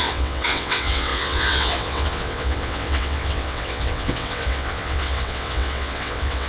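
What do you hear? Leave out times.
Spice paste frying and sizzling in oil in a wok while a metal spatula stirs it, scraping and clicking against the wok's sides over and over. The paste is being fried until fragrant before the meat goes in.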